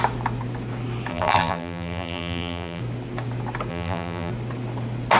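A few sharp plastic clicks and knocks of the crayon carver being handled as a new crayon is loaded, the loudest near the end, over a steady low hum.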